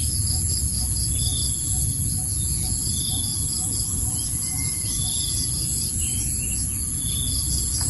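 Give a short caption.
Rural outdoor ambience.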